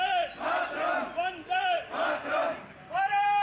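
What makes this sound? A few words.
crowd chanting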